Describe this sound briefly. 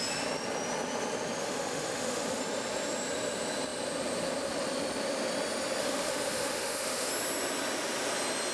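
Homemade 200-pound-thrust turbojet, its exducer tip clearance opened up to raise mass flow, running on a test stand.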